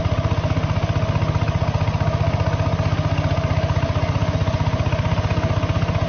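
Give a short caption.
Small boat's engine running steadily at an even speed.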